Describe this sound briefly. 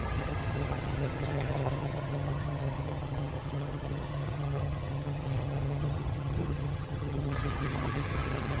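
Komatsu D20P small crawler dozer's diesel engine running steadily as the dozer pushes a pile of soil.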